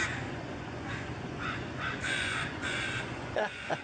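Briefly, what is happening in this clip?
Common ravens calling from the trees around a deer carcass.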